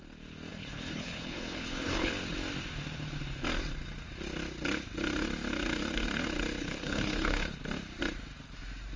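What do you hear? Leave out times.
A 2015 KTM 450 XC-F dirt bike's single-cylinder four-stroke engine revving up and down with the throttle as it is ridden along a dirt trail, with rattling from the bike.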